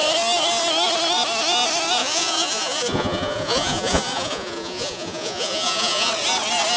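Small two-stroke engine of a handheld gas yard tool running, its pitch wavering with the throttle. About two and a half seconds in it revs harder, the pitch sweeping up and down.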